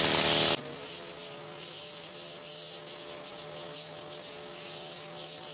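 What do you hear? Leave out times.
String trimmer running steadily as it cuts grass, its whine loud close up.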